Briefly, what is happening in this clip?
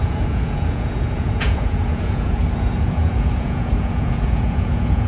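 London double-decker bus running, heard from inside on the upper deck.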